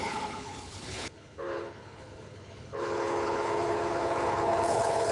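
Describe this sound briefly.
Diesel freight locomotives passing, in a string of short clips that cut abruptly from one to the next.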